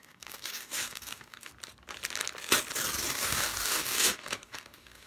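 Kraft paper mailer crinkling as it is handled, then about two and a half seconds in its tear-off strip is ripped open in one long tear lasting about a second and a half.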